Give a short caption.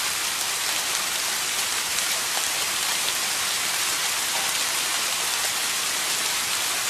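Steady rain falling, an even, unbroken hiss with a few sharper drop ticks now and then.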